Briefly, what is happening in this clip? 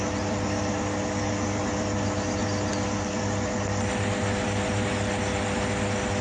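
Steady low electrical hum of high-voltage substation equipment, a drone with evenly spaced overtones typical of a power transformer on a 50 Hz grid. A few brief high-pitched calls sound over it.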